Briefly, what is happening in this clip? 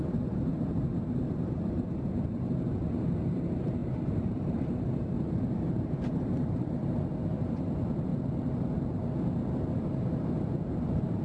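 Steady in-flight cabin noise of a British Airways Airbus A380, heard inside the cabin over the wing: a low, even drone of its Rolls-Royce Trent 900 engines and the airflow, with a faint steady hum above it.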